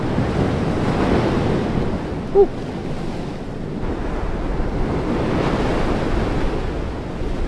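Ocean surf breaking over rocks and washing up a sandy beach, swelling twice as waves come in.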